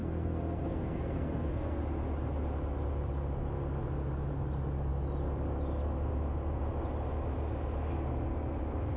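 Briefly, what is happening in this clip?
Motor vehicle engine running steadily on the move.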